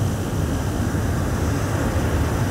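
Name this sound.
room tone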